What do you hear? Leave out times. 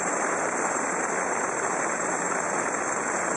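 GAUI QuadFlyer 330X quadcopter's four motors and propellers running steadily, heard from the camera on board: an even whirring rush with a thin high whine over it.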